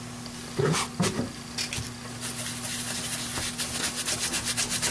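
Small ink sponge dabbing ink onto the edges of a die-cut paper-vellum butterfly: a fast, even run of soft pats, about five a second, beginning about two and a half seconds in, after a couple of soft paper-handling sounds. A faint steady hum lies underneath.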